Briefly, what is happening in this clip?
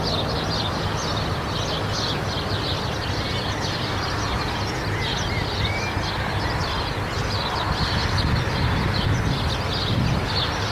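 Outdoor ambience of many small birds chirping thin and high, with a low rumble underneath that swells a little a few times.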